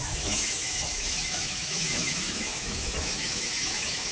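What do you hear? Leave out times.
Rhaetian Railway Bernina Express train rolling through a tight curve, heard from the carriage.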